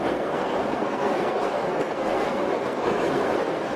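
Steady, loud running noise of a Metrowagonmash 81-717/714 metro train under way, heard from inside the passenger car: wheels running on the rails and the car rattling.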